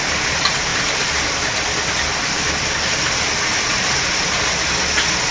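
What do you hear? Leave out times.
Heavy downpour: a steady, even hiss of rain falling on roofs, trees and a flooded street, with scattered sharper drop impacts.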